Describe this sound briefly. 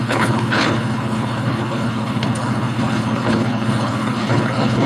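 Hammer blows on a steel drift knocking the front wheel bearing out of a Club Car Precedent hub held in a bench vise: sharp metallic strikes, singly and in short runs with long gaps.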